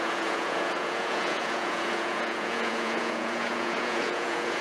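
Liebherr R960 demolition excavator's 250 kW diesel engine running steadily under load while the arm and bucket move, with a few steady humming tones over the engine noise.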